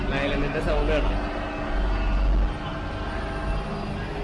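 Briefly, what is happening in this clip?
Ashok Leyland tourist coach's engine and road noise heard from the driver's cab while driving, a deep steady rumble as it runs through a road tunnel.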